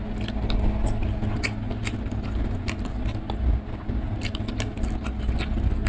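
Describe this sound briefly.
Close-miked eating sounds: fingers squishing and mixing rice with sambal on a wooden board, and chewing with wet mouth clicks. Many small irregular clicks and crackles sit over a steady low hum.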